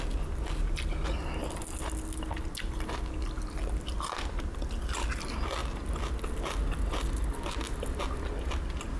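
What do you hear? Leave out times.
A person eating crunchy raw vegetables close to the microphone: a run of crisp bites and chewing.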